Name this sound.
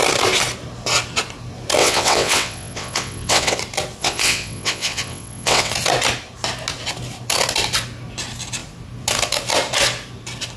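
scissors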